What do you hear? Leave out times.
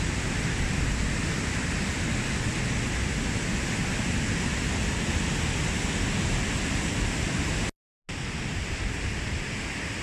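Steady rushing noise, heaviest in the low end.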